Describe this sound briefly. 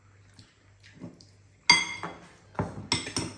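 Metal spoons and a fork clinking and scraping against bowls as food is scooped up. A few sharp clinks are spread through it.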